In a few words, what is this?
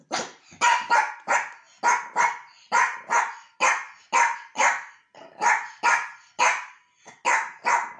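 dog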